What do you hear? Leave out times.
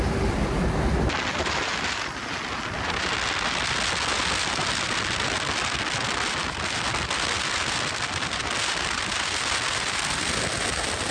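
1969 Oldsmobile 442 convertible driving along a road. Its V8 drones steadily as heard from the cabin.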